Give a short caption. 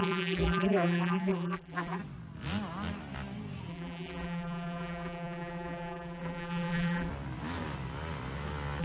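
Dirt bike engines revving hard on a steep hill climb, the pitch surging up and down.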